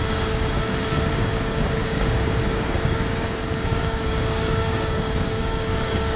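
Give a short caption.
The motor and propeller of an FPV model airplane in flight, heard from its onboard camera: a steady hum at one pitch.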